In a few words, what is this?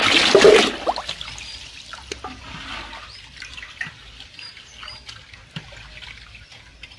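water splashing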